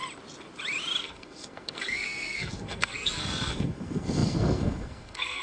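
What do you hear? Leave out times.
Electric motor and drivetrain of an Axial RC truck whining in short bursts, the pitch rising and falling as the throttle is worked while it churns through snow.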